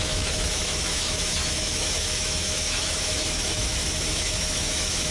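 A steady, even hiss that does not change, with a faint steady tone underneath.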